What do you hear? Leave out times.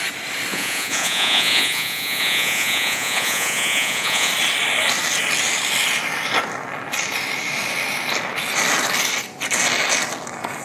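Surgical suction drawing blood out of a dog's opened nasal cavity while it bleeds heavily during a rhinotomy.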